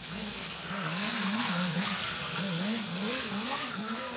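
Sport motorcycle engine revving up and down repeatedly under stunt riding, its pitch rising and falling about two to three times a second.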